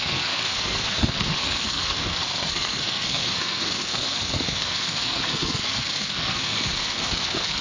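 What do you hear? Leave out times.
Miniature railway locomotive hauling a ride-on train along the track, a steady running noise with no break.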